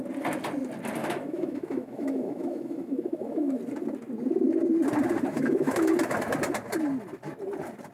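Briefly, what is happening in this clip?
Racing pigeons cooing.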